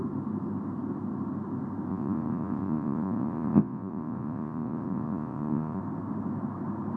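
Steady low hum and rush of water from a stingray tank's pump and filtration, with one sharp click about three and a half seconds in.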